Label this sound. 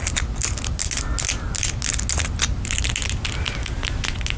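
fingernails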